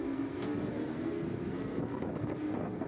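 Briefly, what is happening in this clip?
Vintage Kotoden electric railcar's traction motors and gears whining as the train pulls away and gathers speed.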